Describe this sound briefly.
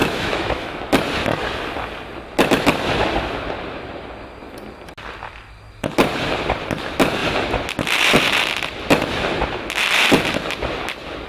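Lesli Chain Smoker firework battery firing shot after shot.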